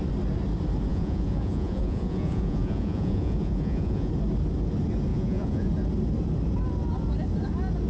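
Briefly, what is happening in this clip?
Steady low roar of a Boeing 757-200's engines and rushing air, heard from inside the passenger cabin during the descent to land.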